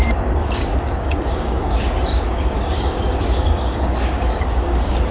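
Small birds chirping and singing, many short calls scattered throughout, over a steady low rumble.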